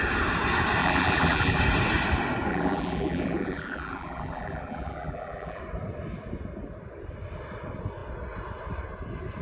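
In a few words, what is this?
model jet turbine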